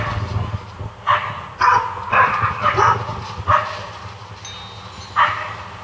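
Dog barking in short, irregular barks, about eight of them, the loudest about one and a half seconds in: alarm barking at strangers beyond the yard fence.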